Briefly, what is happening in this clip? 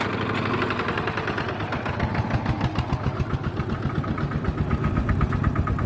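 Single-cylinder diesel engines of two-wheel walking tractors running with a rapid, even beat.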